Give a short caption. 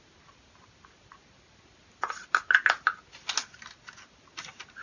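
Light clicks and clatter of painting supplies, plastic paint cups among them, being handled and set down on the work surface.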